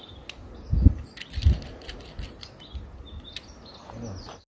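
Hands working a webbing hammock tree strap and carabiner: two low bumps and a run of small clicks, with birds chirping in the background. The sound cuts off abruptly near the end.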